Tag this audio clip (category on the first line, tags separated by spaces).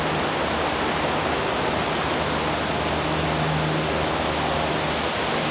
Soundscapes > Nature
Mildura wind soundscape